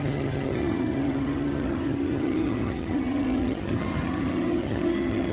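Dual-sport motorcycle engine pulling hard at speed. Its pitch climbs steadily, then holds with brief dips about once a second near the end, with repeated low thumps underneath.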